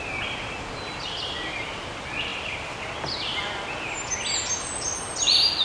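Several small birds calling at once, short high chirps and whistled notes overlapping, busier from about four seconds in, over a steady outdoor background hiss.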